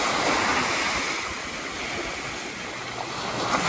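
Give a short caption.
Small surf breaking on a sandy beach and washing up the shore.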